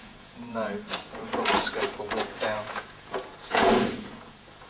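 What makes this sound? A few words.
knock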